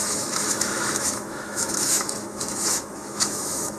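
Thin plastic model-rocket parachute sheet crinkling and rustling as a hand unfolds it and smooths it flat on a cutting mat, in irregular crackles.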